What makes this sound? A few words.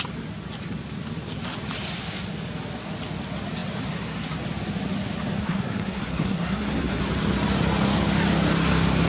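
motor vehicle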